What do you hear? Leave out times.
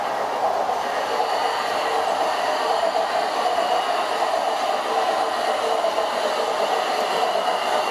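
Gauge 1 model train running on the layout's track.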